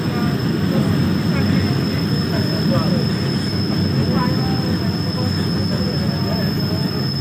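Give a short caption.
Passenger train running steadily along the track: an unbroken low rumble of wheels and carriage, with a faint steady high whine above it.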